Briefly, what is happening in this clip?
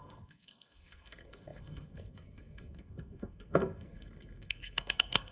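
James Cowan silver verge fusee pocket watch ticking, a steady, fast and even tick, running.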